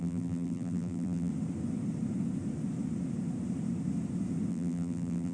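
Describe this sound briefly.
Steady low rushing noise of river water running past the bank, even and unbroken.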